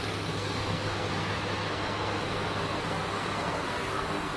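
A Cessna 208 Caravan's PT6A turboprop engine runs steadily at taxi power, turning a five-bladed propeller. The sound is a constant low propeller hum with a thin high whine on top.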